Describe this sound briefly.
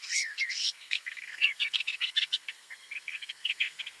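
Woodchat shrike singing: a fast, continuous stream of short, varied chirps and whistles, thinning briefly a couple of times.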